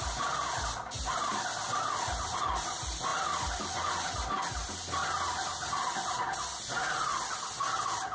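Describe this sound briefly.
Graco Magnum LTS 15 airless paint sprayer spraying paint onto a wall.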